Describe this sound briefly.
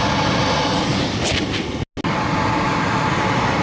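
Lennox furnace blower running steadily with the cooling on, a level whooshing hum.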